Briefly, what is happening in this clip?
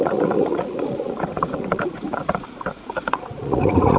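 Underwater gurgling of a scuba diver's exhaled bubbles from the regulator, coming in several long bursts with quieter gaps between.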